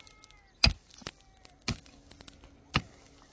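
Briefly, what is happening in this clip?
Pickaxe striking dry, dusty earth.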